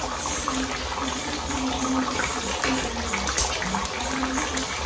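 Thick curry sauce bubbling in a frying pan at a simmer, with many small irregular pops over a low steady hum.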